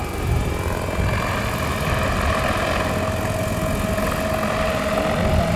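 Electric MD500-scale RC model helicopter in flight carrying a large cross slung beneath it on a line: a steady motor and rotor whine over rotor noise, slightly louder in the middle.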